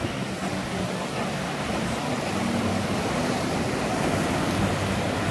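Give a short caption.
Sea waves breaking and washing over the rocks of a rocky shoreline, a continuous rushing surf, with a low steady rumble underneath.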